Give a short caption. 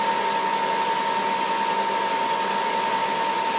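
UH-60 Black Hawk helicopter's turbine engines running: a steady high whine over a constant rushing hiss, with no change throughout.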